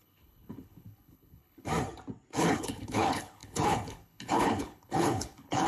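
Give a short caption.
Immersion blender blending mayonnaise in a glass bowl as the emulsion thickens.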